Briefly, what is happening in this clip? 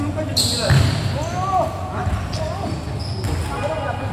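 Futsal ball being kicked and bouncing on the court.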